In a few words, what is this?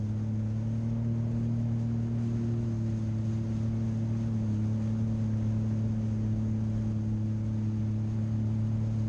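jet ski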